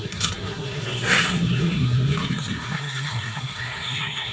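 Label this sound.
liquid pouring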